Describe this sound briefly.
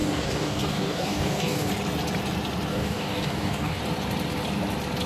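Sausages and onions sizzling in a frying pan.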